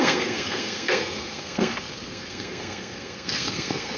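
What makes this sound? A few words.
grill tongs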